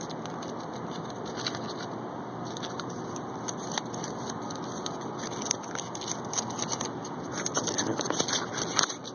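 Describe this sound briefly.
Folded paper slips being handled and unfolded, crinkling in short crackles.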